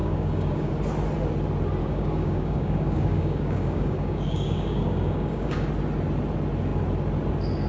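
Steady hum and rushing air of a large fan running. A few short, high sneaker squeaks on the hardwood floor come midway and near the end, with one sharp knock about five and a half seconds in.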